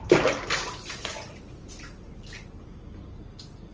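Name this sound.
water splashing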